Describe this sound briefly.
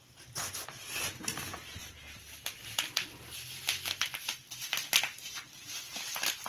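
Bubble wrap and plastic packaging crinkling and crackling in bursts as china tea-set pieces are unwrapped from a foam-lined gift box, with occasional clinks and knocks of the china being handled and set down.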